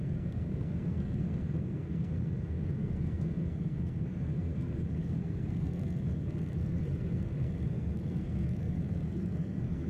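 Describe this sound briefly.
Steady cabin rumble of a Boeing 747-400 in flight: the engines and rushing air, heard from a window seat behind the wing, low and even throughout.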